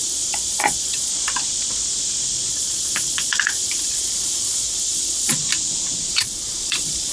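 Scattered sharp metallic clicks and clinks of hand tools, wrenches and sockets being handled and worked on bolts, with a quick run of three or four clicks about three and a half seconds in.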